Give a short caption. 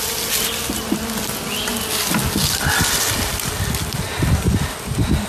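Honey bees buzzing steadily around an opened nuc box, a faint continuous hum.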